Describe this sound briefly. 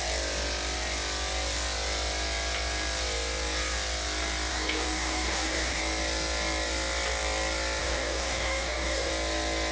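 Electric dog clippers fitted with a #5 blade running steadily, a continuous motor hum.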